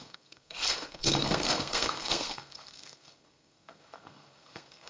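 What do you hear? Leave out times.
Plastic and foil wrapping of a sealed Topps Tier One trading-card box crinkling and tearing as it is unwrapped and its pack pulled out. There are two stretches of rustling.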